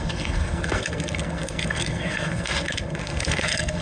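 Gloved hands handling the packed, root-bound root ball of a marguerite daisy: soil crumbling and roots rustling in scattered crackles, with a few sharper clicks about a second in and near the end.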